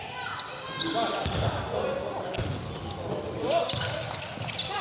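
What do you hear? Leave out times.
Live sound of an indoor basketball game: a basketball bouncing on the hardwood floor, with players' and spectators' shouts and chatter echoing in a large gym.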